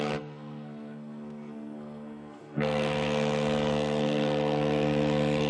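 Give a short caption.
Cruise ship's horn sounding two long, deep, steady blasts.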